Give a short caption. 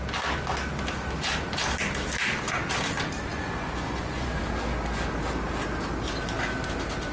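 Small metal palette knife and thin plastic stencil being handled on a painting board: scattered clicks, taps and short scrapes.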